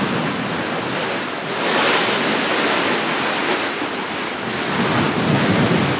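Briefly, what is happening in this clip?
Sea washing along the side of a moving ship, with wind on the microphone, swelling louder a few times.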